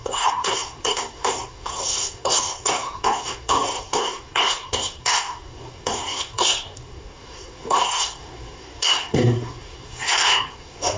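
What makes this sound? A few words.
spoon and bowl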